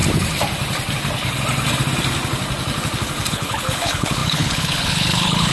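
Motorcycle engine running at low speed, a low pulsing rumble that drops off just after the start and grows louder again near the end.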